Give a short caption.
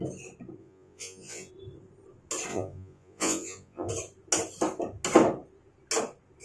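Metal spatula scraping and knocking against a metal kadai as a dry leafy radish sabzi is stirred and mixed.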